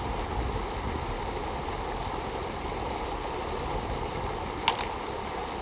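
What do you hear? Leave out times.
Mountain stream running over rocks, a steady rush of water. Now and then a single sharp click, as flat stones are knocked together while being washed and stacked.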